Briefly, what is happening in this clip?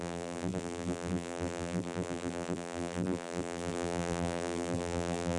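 Strong squall-line wind gusting hard: a steady rushing noise with irregular low thumps of wind buffeting the microphone.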